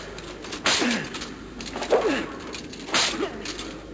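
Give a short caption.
Soldiers' shouted war cries.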